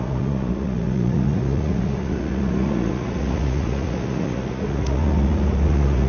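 A steady low mechanical hum with several held tones that fade in and out, like heavy machinery running. A single faint tick comes about five seconds in.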